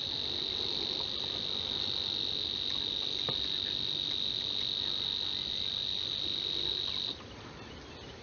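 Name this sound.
insect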